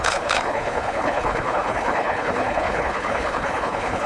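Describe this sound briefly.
Narrow-gauge steam train running along the hillside at a distance, a steady even noise.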